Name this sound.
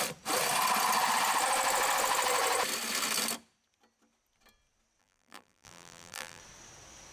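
power drill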